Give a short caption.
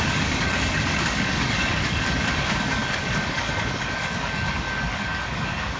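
Loaded coke hopper cars of a freight train rolling by: a steady rumble and clatter of steel wheels on rail.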